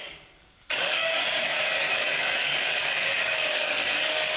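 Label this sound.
electric winch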